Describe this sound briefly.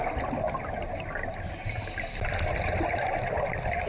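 Scuba divers breathing on their regulators underwater.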